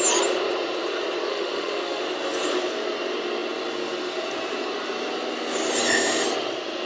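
Double E E116 RC tracked compact loader running in dirt: a steady mechanical hum from its drive, with a high electric-motor whine that glides in pitch briefly just after the start and again near the end.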